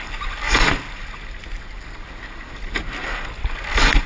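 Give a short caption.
Rowing shell under way at a steady, low stroke rate.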